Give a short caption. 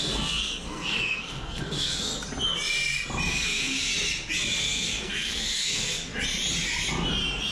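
A litter of piglets squealing constantly while suckling at a sow, with lower pig grunting underneath.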